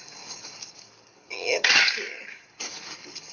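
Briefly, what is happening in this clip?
Handfuls of dry soya chunks dropped into a steel bowl, rattling against the metal, with the plastic bag they come from rustling. Three loud, sudden bursts.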